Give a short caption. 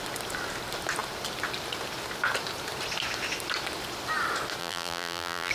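Steady light rain, with drops ticking and splashing into a shallow puddle and onto wet fallen leaves.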